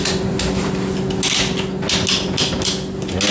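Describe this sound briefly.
Ratchet buckle on a boat cover's tie-down rope clicking as the rope is pulled through and tightened, the rope catching in the buckle's grooves.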